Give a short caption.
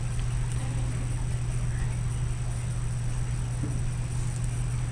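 A steady low hum, with faint indistinct voices and small scattered sounds above it.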